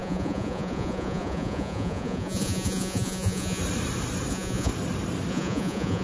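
R62 subway train approaching the platform, a steady rumble of wheels on the track. A hiss joins about two and a half seconds in, and there is one sharp click about four and a half seconds in.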